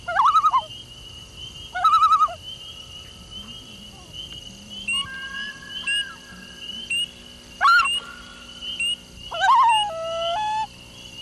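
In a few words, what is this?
owl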